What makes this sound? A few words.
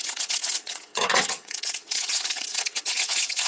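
plastic wrapper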